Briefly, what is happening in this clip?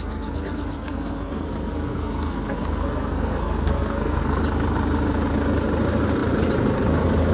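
Car engine idling steadily, slowly getting louder.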